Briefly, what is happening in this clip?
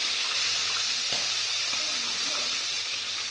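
Chicken pieces frying in hot oil in a steel kadai.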